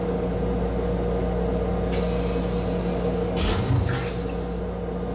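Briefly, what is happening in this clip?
Steady hum inside an M7 electric railcar's restroom, with a constant low tone under it. Several sharp knocks and clunks come through it, and a few short hissing surges.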